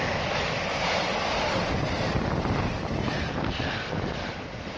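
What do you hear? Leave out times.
Class 90 electric locomotive hauling a container freight train through the station at speed.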